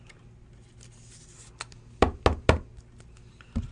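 Sharp knocks of a rigid plastic top loader holding a trading card being tapped and set down on the table: three quick knocks a little past halfway, with a fainter one just before and another near the end.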